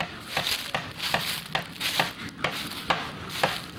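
Footsteps crunching through dry fallen leaves and dead grass at a steady walking pace, about two steps a second, with rustling between the steps.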